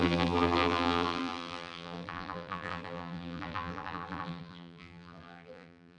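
Urinal flushing: a loud rush of water that tapers after about two seconds into gurgling and trickling in the trap, fading away near the end.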